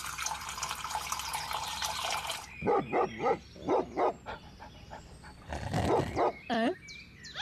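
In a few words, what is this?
dog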